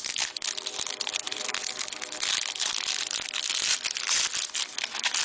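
Wrapper of an O-Pee-Chee hockey card pack being torn open and crinkled by hand, a dense run of irregular crackling rustles.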